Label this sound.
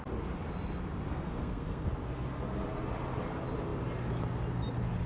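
car engine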